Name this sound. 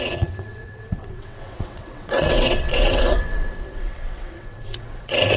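telephone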